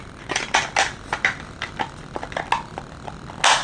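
Irregular plastic clicks and taps from a small portable photo printer being handled as its paper pack is loaded and its cover put back on, with one louder, brief scrape near the end.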